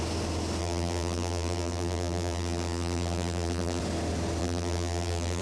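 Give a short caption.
Piston engine and propeller of a small single-engine airplane droning steadily in flight, heard inside the cabin together with the rush of air.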